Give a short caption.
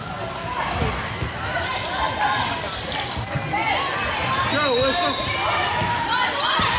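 Indoor volleyball game in a large, echoing gym: the ball is struck repeatedly, short high squeaks come and go, and players and spectators shout and call throughout.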